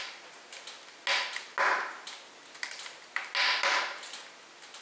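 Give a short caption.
Wood logs burning in a fireplace, crackling with irregular sharp pops and snaps.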